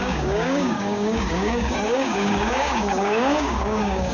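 Sport motorcycle engine revving up and down about twice a second during stunt riding, with the rear tyre skidding on the road.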